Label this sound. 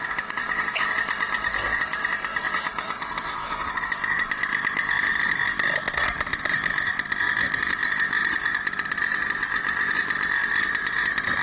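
RC car engine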